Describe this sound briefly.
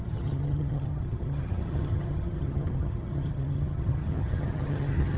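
Wind rumble on an action camera's microphone and tyre and street noise from a bicycle ride.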